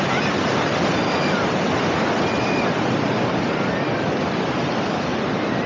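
Ocean surf washing onto the beach: a steady, even hiss of waves, with faint short high chirps now and then.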